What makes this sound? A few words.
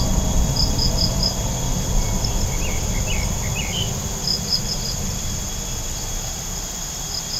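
insect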